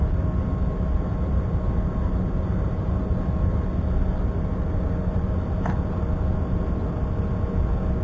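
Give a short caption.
Cabin noise of an Embraer regional jet taxiing with its turbofan engines at low taxi power: a steady rumble with a few held engine tones, heard inside the cabin.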